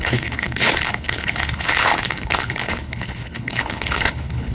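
Baseball card pack wrapper being torn open and crinkled by hand, a run of crackling rustles that is loudest about one and two seconds in and dies away near the end.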